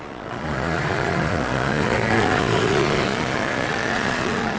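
A motor vehicle's engine passing close by on a city street, its note rising and then falling, loudest a little over two seconds in.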